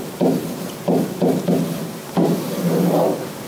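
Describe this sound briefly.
Dull knocks and taps of a pen against an interactive whiteboard as it is written on.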